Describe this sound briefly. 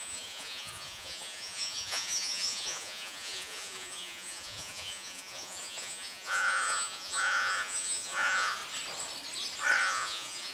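Birds calling outdoors.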